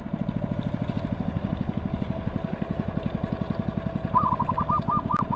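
Small boat engine running steadily with an even putter of about a dozen pulses a second. Near the end a bird calls a quick run of short chirping notes over it.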